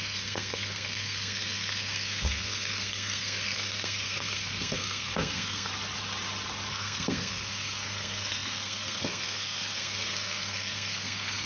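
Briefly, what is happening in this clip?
Two whole flour-dusted flounder frying in hot oil in a non-stick pan.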